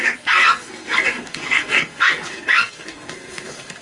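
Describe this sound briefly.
Chihuahuas barking.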